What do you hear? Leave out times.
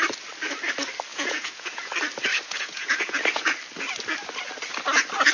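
A flock of mallard ducks feeding on seed.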